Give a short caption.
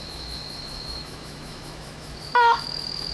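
Slaty-legged crake (Rallina eurizonoides) calling.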